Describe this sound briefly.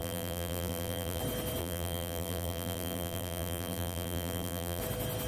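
Helicopter running steadily, heard from on board: a dense rotor and engine noise with a steady whine over a low rumble.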